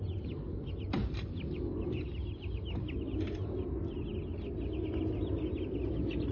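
A brood of young meat-bird chicks peeping without pause, many short downward-sliding cheeps overlapping. One sharp click comes about a second in.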